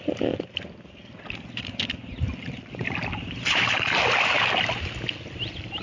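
Wet gill net being hauled by hand out of the water into a boat: water splashing and dripping off the mesh, with small knocks. It gets louder about three and a half seconds in as a length of net comes up out of the water.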